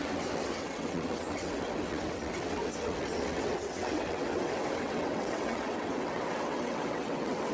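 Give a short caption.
Freight cars rolling past close by, a steady loud rumble of steel wheels on rail with clicking as the wheels cross rail joints.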